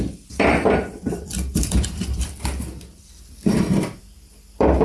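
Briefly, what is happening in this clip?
Irregular sharp knocks and clanks of metal parts and hand tools being struck and handled, some single and some in quick runs of two or three.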